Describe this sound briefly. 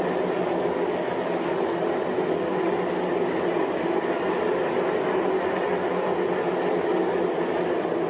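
NASCAR Whelen Euroseries stock cars' V8 engines running at race speed, a steady loud engine sound as several cars pass on the track one after another.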